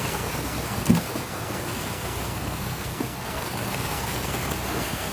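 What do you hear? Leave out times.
Water splashing and churning as a mass of fish thrashes at the surface of a hauled-up net, over the steady low hum of a boat engine.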